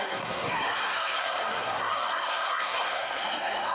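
Players and spectators calling out in an echoing gym during a volleyball rally, with a few knocks of the ball being struck.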